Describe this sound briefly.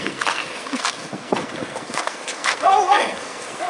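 Running footsteps crunching through packed snow, an irregular series of sharp crunches.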